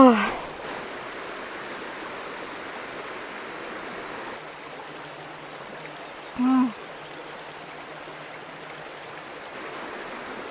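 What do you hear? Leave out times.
A shallow tundra stream rushing and babbling steadily.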